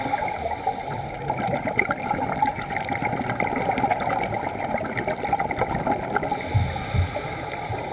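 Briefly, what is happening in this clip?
Muffled underwater noise of scuba breathing, with exhaled regulator bubbles rushing and gurgling, heard through a GoPro's waterproof housing.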